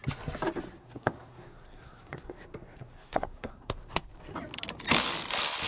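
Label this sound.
power ratchet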